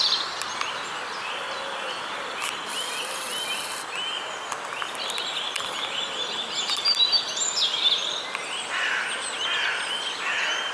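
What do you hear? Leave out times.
Outdoor birdsong: many small songbird chirps throughout.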